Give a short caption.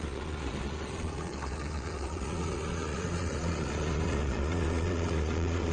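Kubota combine harvester running steadily as it cuts rice, a deep engine hum under a busy spread of machine noise.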